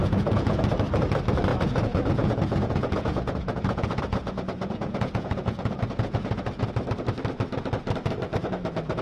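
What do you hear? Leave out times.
Car engine held at high revs.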